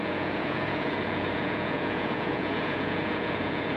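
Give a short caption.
Electric spice grinding machine running steadily: a constant motor hum under the dense whirring rush of the grinding chamber, with no change in pace.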